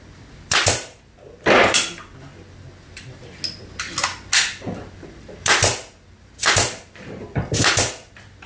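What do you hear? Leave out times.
Pneumatic brad nailer firing F-series brads into a plywood speaker cabinet: a dozen or more sharp shots at irregular intervals, some in quick pairs.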